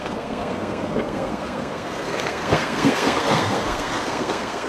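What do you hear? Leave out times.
A muffled low underwater rumble of moving water.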